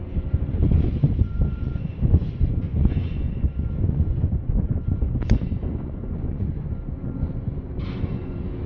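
Heavy, steady mechanical rumble of the A-frame's boom hoist working as the boom is lowered on its wire ropes. Short high beeps sound now and then, and there is one sharp click about halfway through.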